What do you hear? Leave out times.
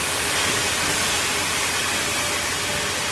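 Marinated steak pieces sizzling on a hot Blackstone flat-top griddle.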